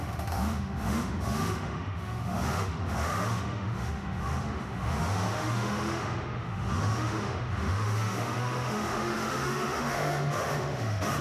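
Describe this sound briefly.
Monster truck engine revving hard, its pitch climbing and falling again and again as the throttle is worked.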